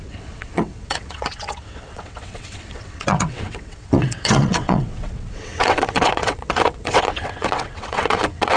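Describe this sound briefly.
Knocks, clicks and scrapes of painting materials being handled on a worktop.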